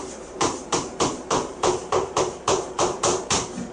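Chalk writing on a chalkboard: a rapid run of short, sharp taps and scrapes, about four or five a second, as an equation is written out stroke by stroke.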